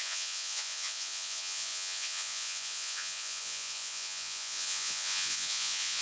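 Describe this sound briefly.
Jackfruit seeds, onion and tomato sizzling in oil in a clay pot while a wooden spatula stirs and scrapes them.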